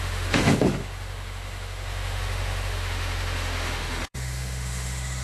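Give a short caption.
A 2008 Kubota M5040 50 hp diesel tractor's engine running steadily.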